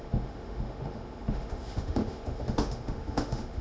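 Trading cards and plastic card holders being handled on a table: irregular soft taps and knocks, with a few sharper plastic clicks in the second half.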